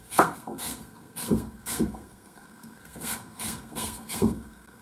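Kitchen knife cutting through peeled apple and knocking on a wooden cutting board: about ten irregular chopping strokes, then stopping a little before the end.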